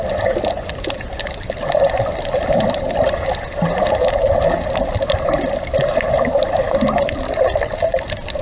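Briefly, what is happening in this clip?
Water sloshing and gurgling around a camera in the sea, with a wavering rush and scattered sharp clicks throughout.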